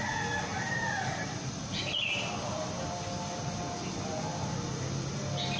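Rooster crowing in the distance, with two short, sharp bird chirps, one about two seconds in and one near the end, which are the loudest sounds. A low steady hum runs underneath.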